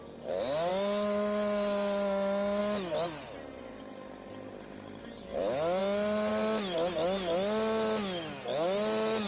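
Husqvarna 346XP two-stroke chainsaw bucking a fallen dead log. It is revved to full throttle for about three seconds and drops back to idle. Then it runs at full throttle again for about four seconds, the pitch dipping briefly a few times under load, followed by two short throttle bursts near the end.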